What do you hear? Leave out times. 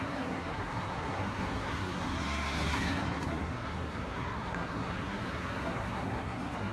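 Street traffic: cars driving steadily past on a city avenue.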